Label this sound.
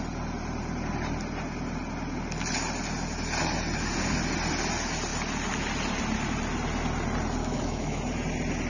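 backhoe loader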